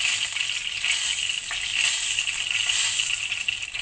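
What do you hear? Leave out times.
Hot cooking oil sizzling in a wok as a whole fried fish is lifted out with tongs, with a few faint crackles of spatter.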